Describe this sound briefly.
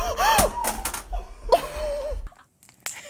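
High-pitched laughter in a long run of quick, even 'ha-ha' pulses.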